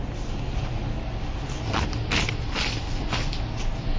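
Brown paper bedroll packet crinkling as it is handled, with a few sharp rustles about one and a half to three and a half seconds in, over a steady low rumble.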